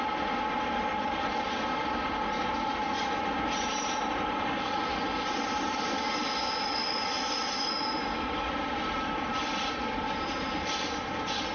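HO scale model diesel locomotives and grain hopper cars rolling past, a steady whine over a constant rumble of wheels on track, easing a little as the locomotives give way to the hoppers.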